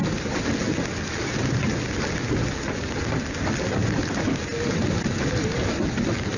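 Hailstorm: hailstones pelting pavement and parked cars, a dense steady hiss full of sharp little taps.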